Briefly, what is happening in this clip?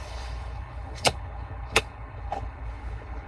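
Sharp clicks over a low steady hum.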